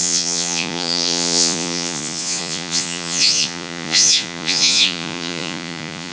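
Young long-tailed macaques giving shrill, pitch-bending screams in about five short bursts, which stop about a second before the end, over a steady low hum.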